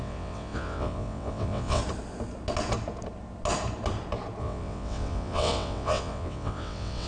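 Scattered sharp clicks and taps, about six in all, from fingers and a small tool prodding the plastic and metal parts of a Pioneer PD-DM802 CD changer's disc mechanism while working at a stuck tray.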